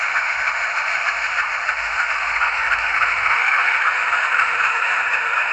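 Rapido HO-scale diesel locomotive rolling along the track, its small onboard speaker playing a steady, thin diesel engine sound with no low end, mixed with running noise from the model's wheels and drive.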